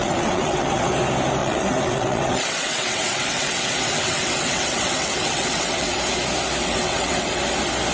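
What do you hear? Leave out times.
Truck-mounted borewell drilling rig running steadily, its engine and air compressor going while air blows the drill cuttings out of the bore.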